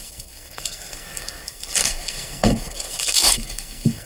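Foil wrapper of a trading-card pack torn open by hand. It is quiet at first, then come a few short rips and crinkles in the second half. The longest and highest rip comes about three and a half seconds in, with a dull knock just before it.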